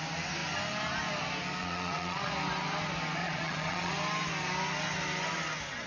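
Several chainsaws running at once, their pitch rising and falling as they are revved while carving wood, over a steady low engine hum.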